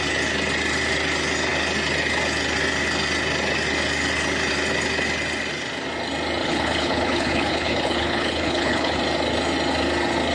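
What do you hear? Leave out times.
Truck-mounted borewell drilling rig running while it drills, its engine and drilling gear making a continuous, loud, dense mechanical noise with a hammering character.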